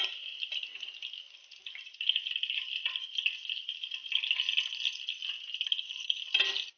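Paneer cubes sizzling in hot oil in a kadhai, with a perforated metal spoon clicking and scraping against the pan as the pieces are lifted out. The sizzle cuts off suddenly near the end.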